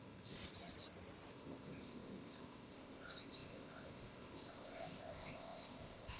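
Small songbird chirping: one loud, sharp chirp about half a second in, then a run of shorter, high, arched chirps about two a second.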